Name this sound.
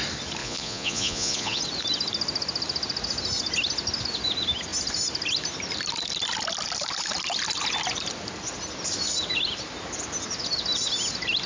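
water splashing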